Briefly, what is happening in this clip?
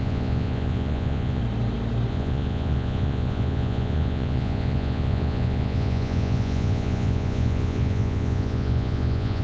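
John Deere tractor engine running steadily while driving a Punni B2B thresher, engine and thresher together giving one continuous low mechanical hum.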